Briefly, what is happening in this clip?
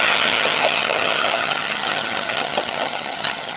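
Regner live-steam model of a Saxon VII K narrow-gauge locomotive running past with its freight wagons: a steady hiss of steam and running gear with small clicks of wheels on the track.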